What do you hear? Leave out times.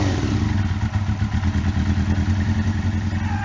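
1999 Suzuki GSX-R600 SRAD's inline-four engine.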